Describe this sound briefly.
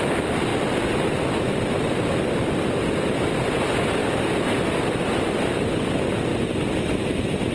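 Steady in-flight noise of an Airborne XT Tundra ultralight trike: its engine and pusher propeller running, blended with wind rushing over the microphone of the wing-mounted camera.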